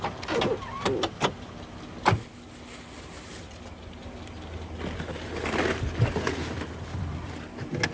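A car's door and boot latch clicking and knocking several times in quick succession as the boot lid is opened, over a low steady hum. Then rustling and a few knocks as cardboard boxes and sacks in the boot are handled.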